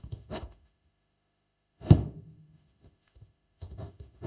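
Handling noise of a hand-held stone being turned and rubbed against the fingers and counter, with scattered light scrapes and clicks and one sharper knock about two seconds in.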